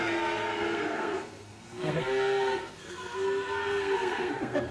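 Cows mooing: three long calls, each rising then falling in pitch, followed by shorter choppy calls near the end.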